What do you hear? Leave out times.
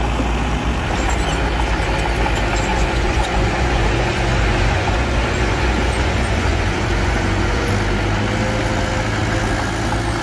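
Diesel engine of a small bulldozer running steadily at work, its pitch shifting slightly a couple of times, with a few light knocks.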